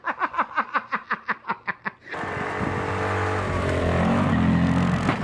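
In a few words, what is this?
laughter, ATV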